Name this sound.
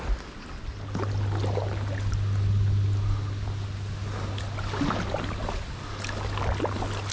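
kayak paddle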